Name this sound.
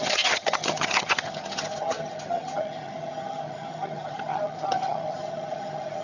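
card pack wrapper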